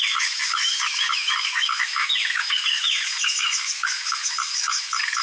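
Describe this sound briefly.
A chorus of frogs calling: rapid rattling pulse trains repeating over and over, with short higher chirps among them.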